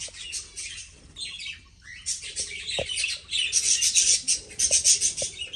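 A mixed flock of small aviary birds, budgerigars among them, chirping and chattering in quick high notes. The calls grow denser from about two seconds in.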